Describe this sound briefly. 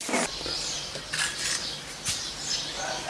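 Countertop blender motor running at full speed, blending mango, milk and ice cubes.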